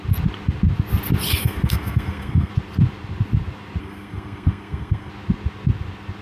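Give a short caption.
Air from an electric fan buffeting the microphone, heard as dense, irregular low thumping and rumbling.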